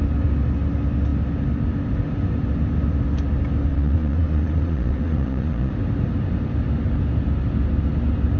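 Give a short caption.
Jet airliner cabin noise in the climb after takeoff.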